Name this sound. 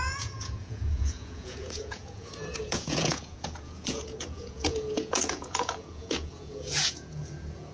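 cat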